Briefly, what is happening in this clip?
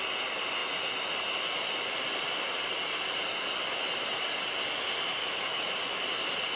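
Air-acetylene torch with a Goss GA14 tip burning, a loud steady rushing hiss of the flame as it heats a black iron pipe nipple for bronze brazing.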